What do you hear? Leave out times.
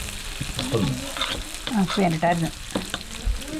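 Masala-coated green mussels shallow-frying in coconut oil in a pan, sizzling steadily, with the clicks and scrapes of a spatula stirring and turning them.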